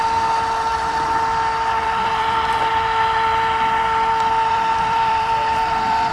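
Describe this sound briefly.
Radio-controlled racing boat's motor running out on the water: a steady, high-pitched whine that holds one pitch.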